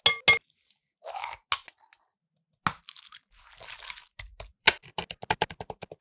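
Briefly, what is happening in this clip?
A quick series of sharp, ringing clinks and taps from a glass spice jar and cookware being handled, with scattered rustling and scraping between them.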